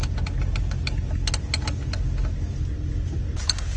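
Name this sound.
camera handling noise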